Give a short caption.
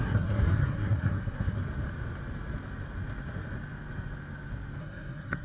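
Suzuki V-Strom 650 XT's V-twin engine accelerating hard through the gears.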